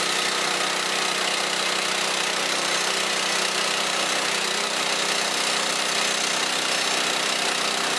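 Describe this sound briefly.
Woodland Mills HM130 portable bandsaw mill running steadily, its gas engine driving the band blade through a shagbark hickory log as the head is pushed along the cut.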